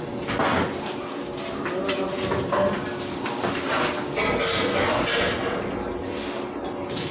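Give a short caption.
A few sharp knocks and clatters from work on a steel stair railing.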